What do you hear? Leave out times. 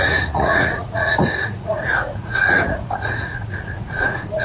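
A man breathing hard through a set of push-ups.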